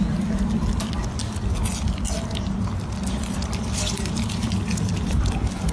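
Toy poodle on a wooden deck making a run of quick, light clicks and taps, thickest in the middle, over a low steady rumble.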